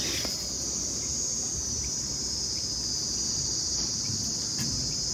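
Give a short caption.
Cricket trilling steadily, one continuous high-pitched buzz without pauses.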